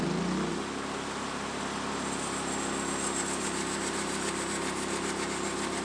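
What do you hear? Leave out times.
Norwood LumberPro HD36 portable bandsaw mill running as its band blade saws through a white pine cant, the air-cooled gas engine steady under load.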